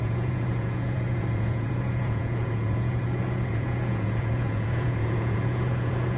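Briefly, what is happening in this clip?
Steady low engine drone of a ride train, heard from aboard, with a few faint whining tones above it and no change in pace.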